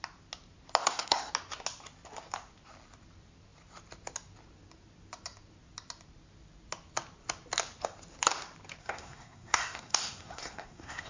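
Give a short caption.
A metal scribe picking and scratching at the plastic wrap of an electric unicycle's lithium-ion battery pack, heard as irregular sharp clicks and short scrapes.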